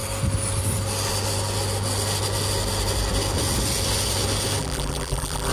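Hot air rework station blowing a steady rush of air from its nozzle, heating the legs of an EEPROM chip on an ECU circuit board to desolder it. A couple of light knocks near the start.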